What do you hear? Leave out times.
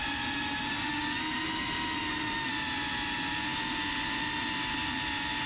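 FPV quadcopter's electric motors and propellers whining steadily, heard through the GoPro mounted on it.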